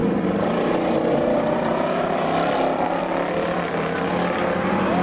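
Dirt-track race car engines running at speed, a dense, unbroken engine drone with brief rises and falls in pitch.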